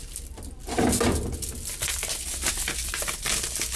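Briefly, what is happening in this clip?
Packet of washing-machine tub-cleaner powder crinkling and rustling as it is shaken and emptied into a top-load washer's tub.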